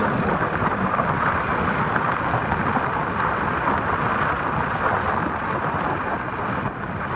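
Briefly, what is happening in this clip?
Steady rushing noise of a vehicle travelling along a road, mixed with wind on the microphone.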